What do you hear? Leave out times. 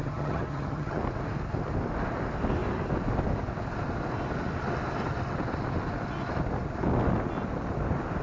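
Motorcycle engine running steadily while riding, heard under wind on the microphone.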